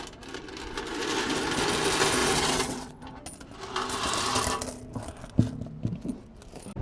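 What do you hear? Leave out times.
Coins being poured out of a vending machine's metal coin box into a zippered cloth bag, jingling and rattling in about four pours.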